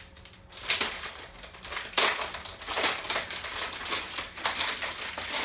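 Plastic protective bag crinkling and rustling as it is pulled open and off a keyboard by hand. The irregular rustles start about half a second in.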